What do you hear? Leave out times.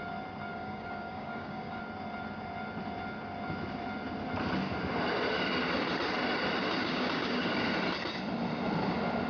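Japanese level-crossing warning bells ringing a steady repeating ding, with one bell ringing a little faster than the other.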